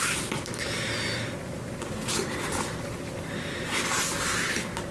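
Photobook pages being turned by hand: several soft paper swishes with a few light clicks between them.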